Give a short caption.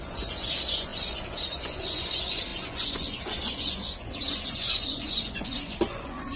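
Small birds chirping rapidly and continuously with high, quick notes.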